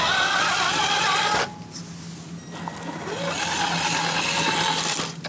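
Electric motor and gears of a radio-controlled scale rock crawler truck whining, the pitch wavering with the throttle as it crawls over dirt and stones. It stops about one and a half seconds in, comes back with a rising whine a second later, and stops briefly again near the end.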